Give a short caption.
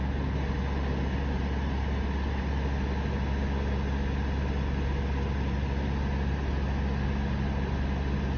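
Cabin noise of a Cessna in cruise flight: the single piston engine and propeller droning loudly and evenly, a deep hum with a few steady tones above it and a wash of airflow noise, heard from inside the cabin.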